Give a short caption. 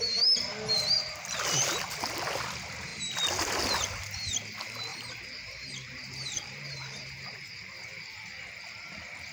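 Outdoor ambience of rain-soaked ground.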